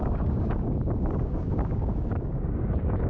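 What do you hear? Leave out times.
Strong wind buffeting the microphone, with choppy waves slapping around a canoe.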